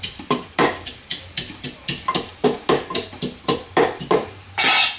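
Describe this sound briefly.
Wooden pestle pounding fresh hot peppers in a wooden mortar.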